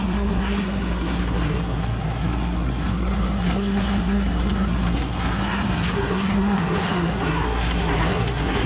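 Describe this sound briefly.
1991 Hitachi crawler excavator's diesel engine running steadily.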